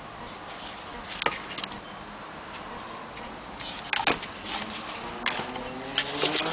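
Willcox & Gibbs sewing machine hand-crank wheel being handled and then spun by hand: a few sharp knocks, then a whirring hum that rises in pitch from about halfway in as the wheel speeds up and levels off near the end.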